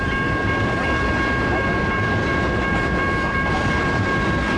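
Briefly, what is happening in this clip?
A train rolling through a railroad grade crossing while the crossing signal's bell rings steadily.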